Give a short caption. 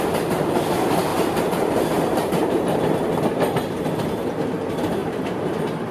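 Elevated New York City subway train running on a raised steel track as it pulls away from the station: loud, steady rumble with wheels clattering over the rail joints.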